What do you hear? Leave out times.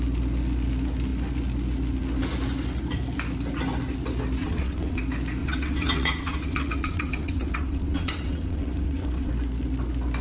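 Hash browns and eggs sizzling on a flat-top griddle and in small frying pans, with frequent short metal clinks and scrapes of pans and spatulas over a steady low hum.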